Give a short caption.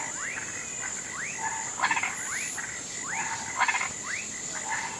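Chorus of frogs and toads croaking in a flooded marsh.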